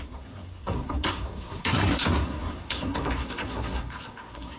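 A cow's hooves clattering and thudding on a steel loading ramp and truck bed as it climbs into the truck. There is a series of knocks, with the loudest bangs about one and a half seconds in.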